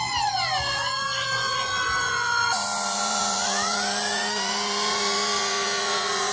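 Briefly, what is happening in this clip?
Several fire engine sirens wailing at once, their pitches rising and falling over each other.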